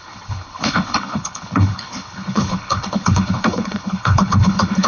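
Typing on a computer keyboard: irregular key clicks, a few at first and then quicker runs from about halfway, over a faint low hum.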